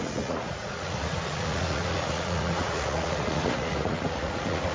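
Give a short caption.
Caterpillar 6015B hydraulic mining excavator's diesel engine running steadily with a low hum while its bucket digs dirt and rock, with a few scattered knocks.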